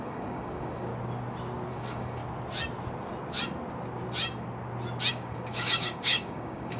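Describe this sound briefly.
Steller's jays giving harsh, rasping calls in quick series of short notes, again and again.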